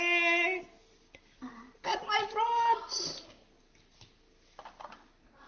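A child's voice singing out two short vocalised phrases, the first with a single held note about half a second long. A few faint clicks follow near the end.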